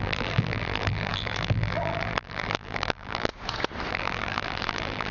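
Table tennis ball clicking sharply off bats and the table in quick irregular strikes, with the tick-tock of rallies on other tables and a murmur of voices in a large echoing hall.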